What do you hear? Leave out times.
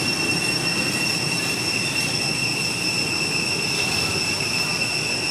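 Steady high-pitched drone of cicadas in the forest canopy, holding one unchanging pitch, over a low background rumble.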